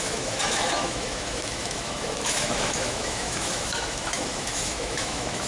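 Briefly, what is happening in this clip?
Food sizzling on a steel teppanyaki griddle, with metal spatulas scraping and clacking against the plate every so often as fried rice is tossed and chopped.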